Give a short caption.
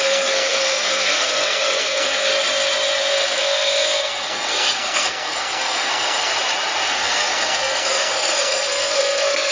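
Metal-cutting band saw running and cutting through a brass plate: a steady whine with the hiss of the blade in the metal. It eases off briefly a couple of times as the piece is repositioned.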